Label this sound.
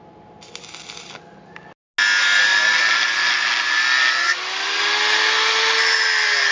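welder and angle grinder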